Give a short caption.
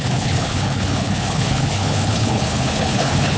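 Supercharged pulling-truck engine idling steadily with a deep, even rumble while the truck is being hooked to the sled.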